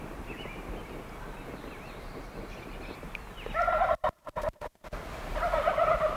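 Wild turkey gobbling twice, a loud rapid rattling gobble about three and a half seconds in and another about two seconds later; the first is chopped by brief dropouts in the recording.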